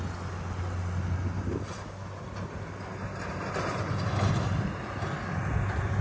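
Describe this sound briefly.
John Deere tractor engine running steadily while driving a bush hog (rotary cutter) through the field.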